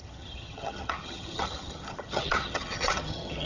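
Light metallic clicks and taps as the parts of a CB microphone's round multi-pin plug are fitted together by hand: a handful of scattered clicks in the second half.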